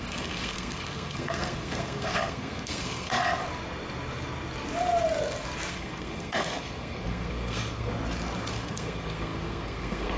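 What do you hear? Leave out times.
Cooking at a hot pan: metal utensils knock and clink now and then.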